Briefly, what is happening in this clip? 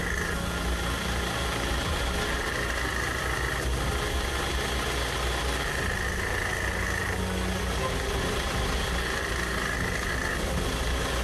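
Belt grinder running with its motor humming while a steel knife blade is ground on the abrasive belt.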